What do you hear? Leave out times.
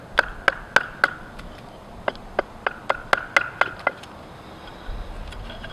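A wooden stick baton striking the spine of a knife set into a wooden billet, batoning the blade through to split wood off down to a stop cut.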